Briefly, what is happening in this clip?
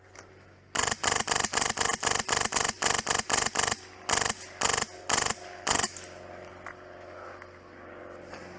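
Polarstar Fusion Engine high-pressure-air airsoft M4 firing.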